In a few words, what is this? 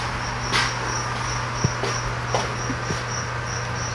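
chirping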